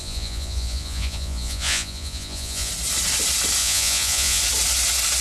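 Frying pan of onions in hot oil over a wood fire: a single tap about two seconds in, then a loud, steady sizzle that starts suddenly about three seconds in as tomatoes go into the hot pan.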